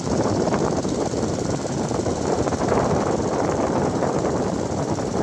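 Small motorboat's engine running steadily under way.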